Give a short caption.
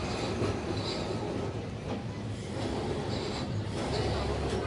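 Kolkata tram car running along its rails, heard from inside the passenger saloon as a steady rumble and rattle.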